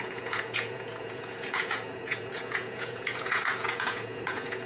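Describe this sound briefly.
Hands loading 35 mm film into a plastic Holga 135 camera: scattered clicks and taps of the film cassette and film against the camera body.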